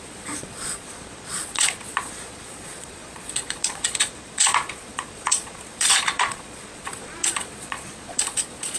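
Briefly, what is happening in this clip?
Hanging plastic toys on a baby activity gym clicking and rattling in short, irregular clatters as the baby bats at them.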